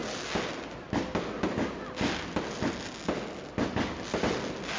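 Aerial fireworks shells bursting in quick succession, about three sharp bangs a second, over a continuous noisy wash between them.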